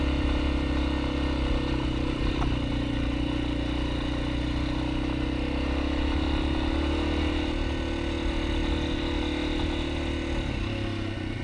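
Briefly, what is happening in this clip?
Yamaha XT250's single-cylinder four-stroke engine running steadily under way.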